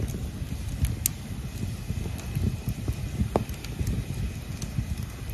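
Wood campfire crackling, with scattered sharp pops; the loudest pop comes about a second in.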